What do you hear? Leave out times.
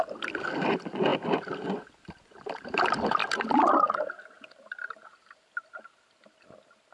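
Muffled underwater sloshing and gurgling picked up through a waterproof camera housing, with many sharp knocks, ending in splashing as a speared carp is brought up to the surface.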